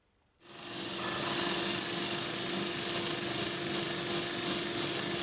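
Bench disc sander running with a steady electric-motor hum while a small hardwood panel is pressed to the spinning abrasive disc. The steady hiss of sanding the glued-in pine inlay flush starts about half a second in and cuts off near the end, leaving the motor hum.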